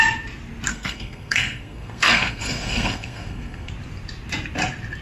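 Several short, sharp clicks and clinks of small metal parts being handled on a motorcycle engine's side cover, the loudest a little past two seconds in; the first one rings briefly.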